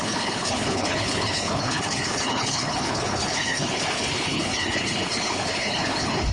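Big Thunder Mountain Railroad mine-train roller coaster running on its track, a steady clatter and rattle of the cars. A deep rumble sets in near the end.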